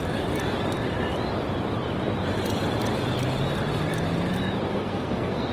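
Steady outdoor background noise by open water, with a faint low hum that rises slightly in pitch around the middle.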